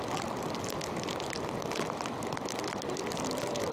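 Rain falling: a steady hiss broken by many irregular sharp ticks of drops striking close by.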